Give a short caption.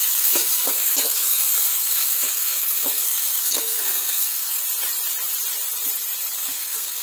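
Sliced onions and red chillies sizzling as they fry in hot oil in a metal kadhai, the sizzle easing slightly over time.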